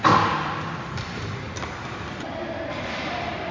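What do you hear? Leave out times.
Youth ice hockey play in an echoing arena: sticks and puck clacking on the ice.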